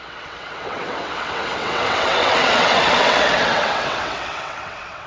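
Single-car KiHa 40 diesel railcar passing close by, its engine and wheel noise swelling to a peak about two and a half to three and a half seconds in, then fading as it moves away.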